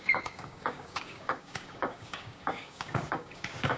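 Table tennis rally: the ball clicking sharply off the players' bats and the table in quick alternation, about four hits a second.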